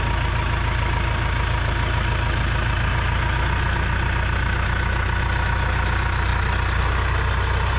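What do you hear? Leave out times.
Engine of a piece of heavy shop equipment running steadily.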